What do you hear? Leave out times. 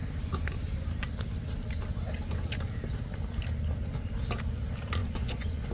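Two people eating rice and chicken curry by hand from steel plates: scattered small clicks, smacks and scrapes from chewing and from fingers on the plates, over a steady low rumble.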